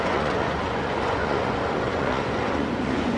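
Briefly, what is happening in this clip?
Roller coaster train being hauled up a chain lift hill, with a steady mechanical clatter from the lift chain and the train on the track.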